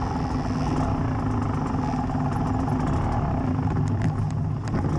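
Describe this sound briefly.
Dirt bike engine heard close up from the bike's own handlebar mount, ridden slowly on a rough trail with the throttle opened and closed again and again, so the revs keep rising and falling.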